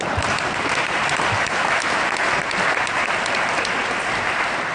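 Audience applauding, with many separate sharp claps standing out; the applause thins and fades near the end.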